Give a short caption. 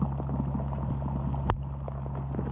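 Muffled underwater sound picked up through a submerged camera's housing.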